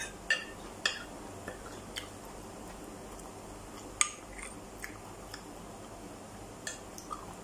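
Close-up eating sounds: chewing of boiled okra with small mouth clicks, and a few light taps of a spoon on a plate. The sharpest tap comes about four seconds in.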